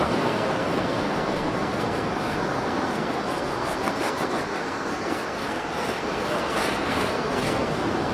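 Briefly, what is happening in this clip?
Surf breaking steadily on a beach, with faint quick scratching strokes of wax being rubbed onto a surfboard.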